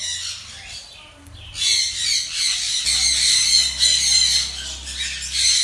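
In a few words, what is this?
conure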